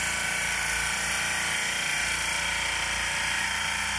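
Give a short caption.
Diamond-blade lapidary rock saw running steadily while cutting through a hard greenish stone, possibly jade, which is cutting quickly.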